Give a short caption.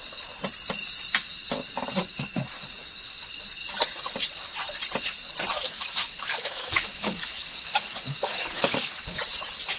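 Steady high-pitched chorus of crickets at night.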